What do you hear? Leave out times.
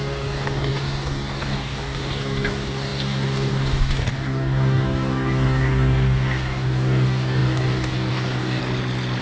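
A steady low machine hum, a motor running without pause.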